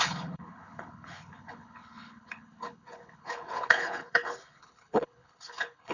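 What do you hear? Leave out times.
Steel clutch plates of a 6R80 automatic transmission's intermediate clutch C pack clinking and scraping against the metal case as they are pulled out by hand.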